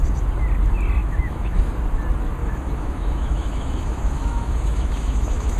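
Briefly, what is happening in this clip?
Outdoor ambience: a steady low rumble with a few faint, scattered bird chirps.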